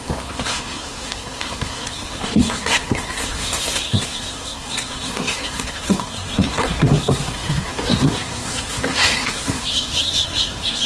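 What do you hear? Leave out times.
Puppies playing, with scattered small scuffles and yips.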